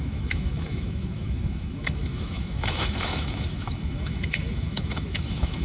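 Leafy branches rustling as they are gripped and cut back. A few sharp snaps come about a half, two and four and a half seconds in, the one at five the loudest, with fainter clicks just after it.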